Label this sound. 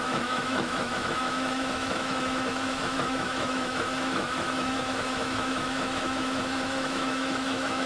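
blender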